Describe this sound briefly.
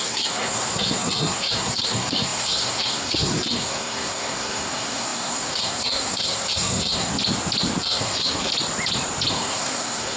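Bush ambience: a steady high-pitched insect drone.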